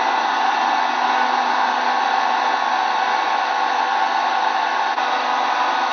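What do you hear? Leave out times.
Hydraulic power unit of a scrap-metal baling press running: electric motors driving the hydraulic pump in a loud, steady hum and rush with a few held tones.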